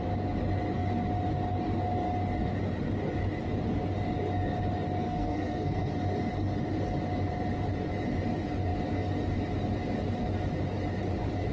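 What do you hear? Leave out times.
Steady mechanical drone with a low rumble and several held tones.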